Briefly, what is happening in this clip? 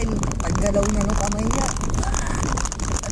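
Steady rumble of a car's engine and tyres heard from inside the cabin while driving.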